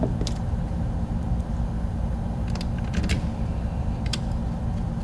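A few sharp, light clicks and taps of small screws and plastic parts being handled and set in place on the opened case of a radio transmitter, the loudest about three seconds in, over a steady low hum.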